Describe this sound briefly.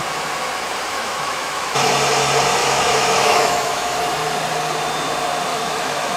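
Handheld hair dryer blowing steadily.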